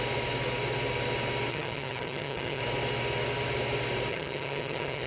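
Creality CR-10S 3D printer's hotend cooling fan running steadily: a noisy, constant whir with a low hum. A few faint, paired high ticks come through it.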